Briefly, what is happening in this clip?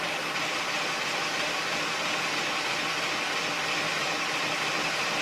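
Power Wheels ride-on toy car held in a burnout: its electric drive motors and gearboxes run flat out in a steady whine as the drive wheels spin in place on the pavement.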